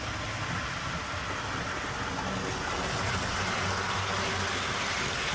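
Model trains running on the layout track: a steady whirr of the motors and the running of the wheels on the rails. It grows louder about two and a half seconds in as a Bachmann Class 170 unit passes close by. The Class 170 runs quite noisily.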